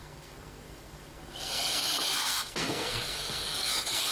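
Compressed air hissing as it is let into a large model stationary steam engine run on air, starting about one and a half seconds in, with a sharp click a second later and a second strong hiss near the end.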